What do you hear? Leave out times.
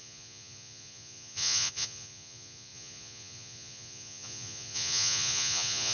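Airbrush spraying compressed air in two bursts.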